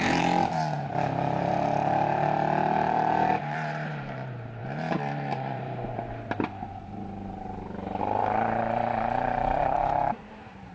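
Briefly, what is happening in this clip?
Peugeot 205 race car's engine revving hard, its note climbing and falling again and again as it accelerates and lifts through tight cone chicanes. The sound breaks off abruptly a few times.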